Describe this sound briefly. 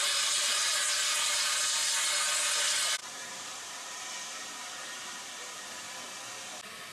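Steam locomotive hissing steadily with escaping steam.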